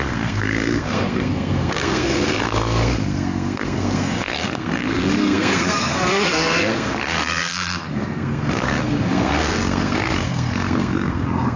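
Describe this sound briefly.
Motocross dirt bikes racing, their engines revving up and down over and over as the riders accelerate and take jumps.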